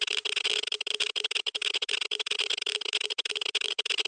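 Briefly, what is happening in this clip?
Geiger counter crackling with a loud, dense, rapid stream of clicks that holds steady, as if over a strongly radioactive source.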